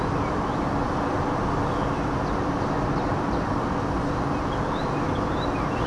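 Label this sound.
ambient noise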